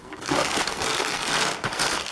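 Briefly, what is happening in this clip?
Cardboard carton flaps handled with scattered light rustles and taps.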